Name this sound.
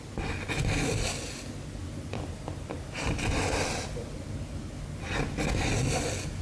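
embroidery thread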